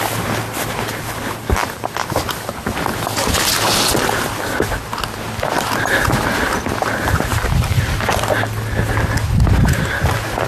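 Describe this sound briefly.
A hiker's footsteps on a rocky trail through brush: faint, irregular steps with scuffs and crunches.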